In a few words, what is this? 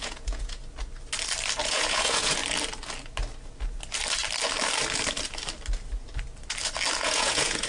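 foil wrapper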